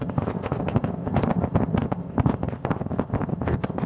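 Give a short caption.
Heavy, gusty wind buffeting the microphone of a camera on a motorcycle at highway speed, over the noise of the moving bike.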